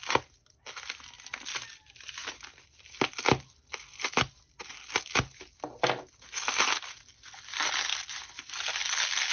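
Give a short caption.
Plastic bubble wrap being handled, slit with a small blade and pulled apart: irregular crinkling and rustling with sharp clicks.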